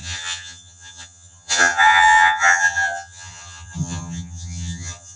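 A rooster crowing once, about two seconds in, for a little over a second, ending on a falling note.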